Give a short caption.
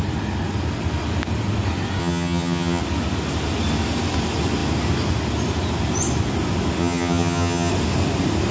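Diesel locomotive engine running with a steady low rumble, heard at a distance.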